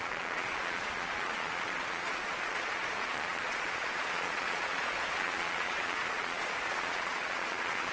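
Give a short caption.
Large audience applauding, a steady, even sustained clapping that holds at the same level throughout.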